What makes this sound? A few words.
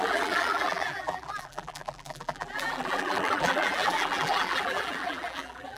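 laugh track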